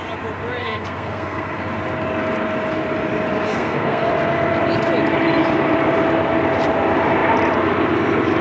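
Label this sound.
diesel locomotive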